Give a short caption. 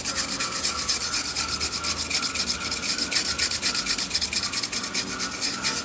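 Toothbrush bristles scrubbing a graphics card's circuit board in quick back-and-forth strokes, a dry scratchy brushing.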